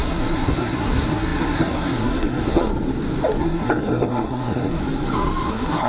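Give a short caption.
Steady rushing airflow noise in the cabin of a single-engine light airplane gliding in to land with its engine out.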